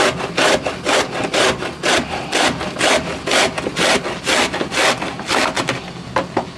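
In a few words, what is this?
grater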